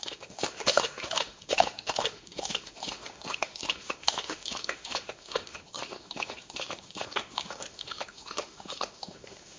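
Siberian husky eating softened dog food from a glass bowl: quick, irregular chewing and smacking sounds, several a second, thinning out near the end.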